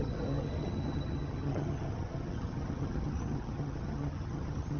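Steady low rumble of city street noise, even throughout with no distinct events.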